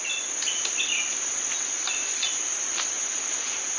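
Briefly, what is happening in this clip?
Steady high-pitched insect chorus droning without a break, with a few faint clicks and taps.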